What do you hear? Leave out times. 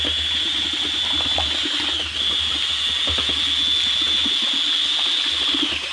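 Electric drill running on high, stirring thick corn mash with a mixing paddle in a plastic barrel. Its steady whine dips briefly a few times.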